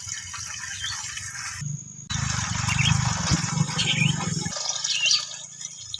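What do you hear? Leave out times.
Water poured by the bowlful into the narrow neck of a large plastic water jug, in several pours with breaks between them.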